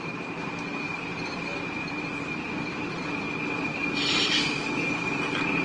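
Cabin noise inside a moving city bus: a steady engine and road drone with a high, steady whine over it, growing a little louder. A short hiss comes about four seconds in.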